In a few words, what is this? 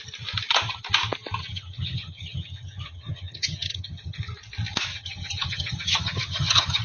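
motorcycle engine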